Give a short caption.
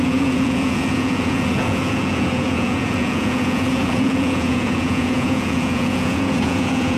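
Hyundai crawler excavator's diesel engine running steadily as the machine works, a constant drone with no pauses.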